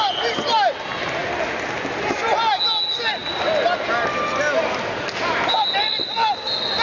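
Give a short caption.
Many voices from the arena crowd and matside calling out over one another during a youth wrestling bout, loud and continuous.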